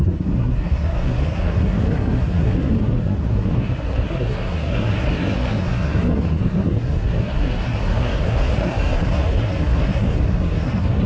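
Air rushing past a hang glider's wing-mounted camera in flight: steady wind noise buffeting the microphone, with a faint steady tone underneath.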